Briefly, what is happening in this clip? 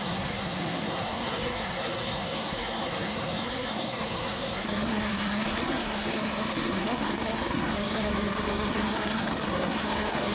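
Air-ambulance helicopter running, its turbine whine and rotor noise steady with a constant low tone.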